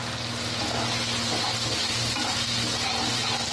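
A spice paste of chili, turmeric and cumin powder mixed with water sizzling in hot oil with fried onions, ginger and garlic, as a spatula stirs it around the pan, with a few light clicks of the spatula against the pan.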